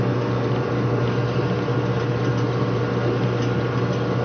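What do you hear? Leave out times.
Metal lathe running steadily while a lifter is dressed in its chuck.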